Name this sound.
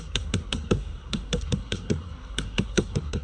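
tapping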